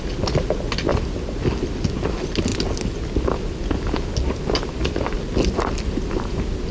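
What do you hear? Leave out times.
Hikers' boots and trekking poles on a rocky dirt trail: irregular crunching footsteps and sharp clicks and scrapes.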